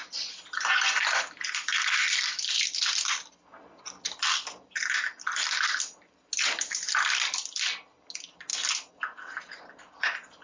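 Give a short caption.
Paperboard blind box being opened and unfolded by hand.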